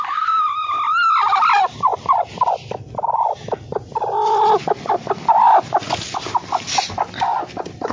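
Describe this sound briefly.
Hen calling from a nest box: one long drawn-out call.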